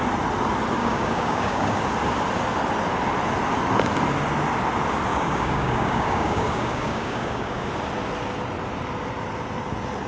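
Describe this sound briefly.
Night-time street traffic: passing cars swell and fade over a steady low engine hum.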